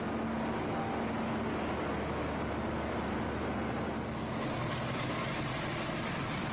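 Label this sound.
diesel locomotive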